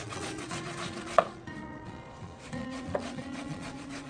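Watermelon being grated by hand on a metal box grater into a plastic tub: quick repeated grating strokes, with a sharp knock about one and a half seconds in and another about three seconds in.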